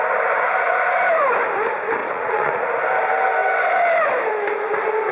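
Formula One cars passing at speed, their high-pitched engine notes running throughout; the note drops sharply in pitch twice, about one and a half seconds in and again about four seconds in.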